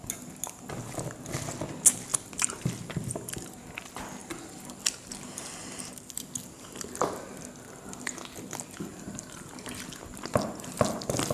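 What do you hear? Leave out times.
Close-miked eating: chewing, with irregular small clicks and smacks as chicken curry and rice are mixed and eaten by hand.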